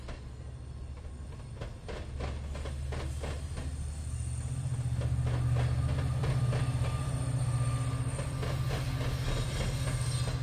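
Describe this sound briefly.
Diesel-pushed passenger train passing slowly: steel wheels clack rapidly over the diamond crossing and rail joints, with thin wheel squeal.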